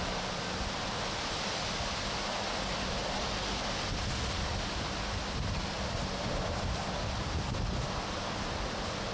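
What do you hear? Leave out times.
Steady outdoor background hiss, with wind buffeting the microphone in several brief low rumbles.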